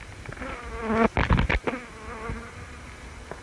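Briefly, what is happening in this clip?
Bush flies buzzing close to the microphone, the buzz rising and falling in pitch as they pass.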